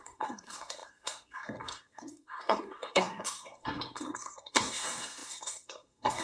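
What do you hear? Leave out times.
Spatula stirring grated coconut and nut powder into hot mango pulp and sugar in a non-stick pan: irregular wet slaps and scrapes against the pan.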